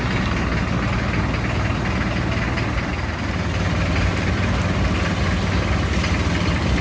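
Long-tail canal boat's engine running steadily, a low drone heard from on board, getting a little louder near the end.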